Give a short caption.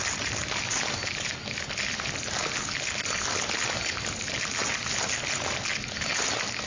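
Dense, continuous crackling and crinkling noise made of many tiny clicks, mostly high-pitched.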